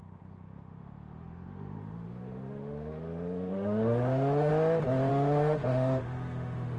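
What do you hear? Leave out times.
Yamaha MT-09's inline three-cylinder engine through an Akrapovic titanium Racing Line exhaust, on the move.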